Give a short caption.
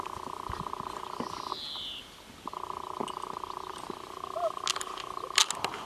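A steady droning hum of several even tones runs under everything, broken by a few short gaps.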